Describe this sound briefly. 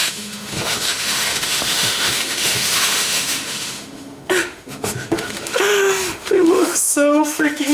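Thin paper wrapping being torn and crinkled off cardboard boxes, with much rustling and crackling.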